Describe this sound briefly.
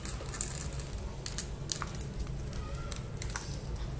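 Fingers digging and scratching through loose sawdust packing in a plastic tub.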